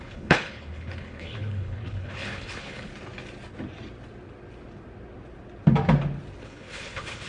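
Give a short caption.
Thin plastic trash bag rustling and crinkling as it is shaken open and fitted into a small plastic trash can.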